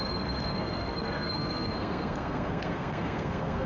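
Futsal ball being kicked on an artificial-turf court: a few short, sharp kick taps, the clearest near the end, over steady rumbling city background noise. A thin, steady high-pitched whine runs through the first two and a half seconds and then stops.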